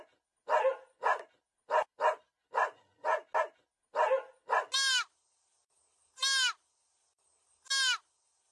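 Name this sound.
dog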